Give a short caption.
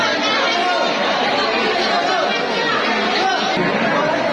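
Crowd chatter: many people talking over one another at once in a packed hall, a steady overlapping hubbub of voices.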